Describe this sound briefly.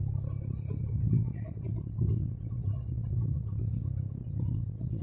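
Motorcycle running on a steep downhill road: a steady low rumble.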